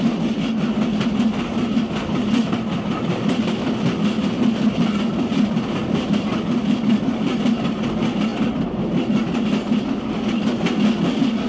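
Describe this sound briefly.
Railroad passenger car rolling fast downhill.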